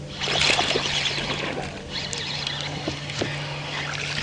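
Water splashing in short bursts as a hooked bass is reeled to the side of the boat, over a faint steady low hum.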